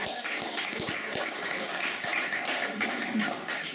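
A small audience clapping, the claps uneven and overlapping.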